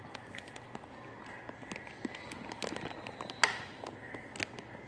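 Handling noise right at the phone's microphone: scattered small clicks and taps from fingers and a grape against the phone. The sharpest click comes about three and a half seconds in.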